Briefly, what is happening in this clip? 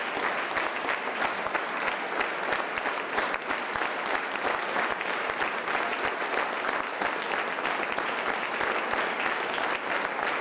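A large concert audience applauding steadily, a dense continuous clapping.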